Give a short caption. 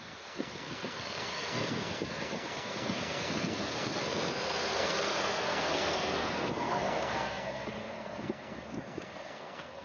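Nissan Pathfinder's engine pulling under load as the SUV climbs a deep-snow track.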